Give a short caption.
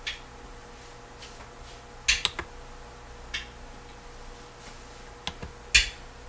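A handful of sharp knocks and clicks at irregular intervals.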